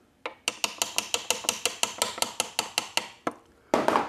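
A hammer tapping rapidly on the steel gear train of a T5 five-speed transmission, about six light metallic, ringing taps a second, seating the just-fitted fifth speed gear. A louder metal clatter follows near the end.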